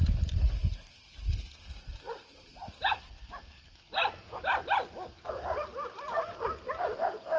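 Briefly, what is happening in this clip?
Dogs barking: scattered short, sharp barks.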